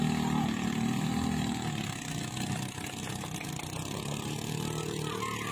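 Engines of several small outrigger racing boats running hard as the boats speed across the water, a loud, steady drone.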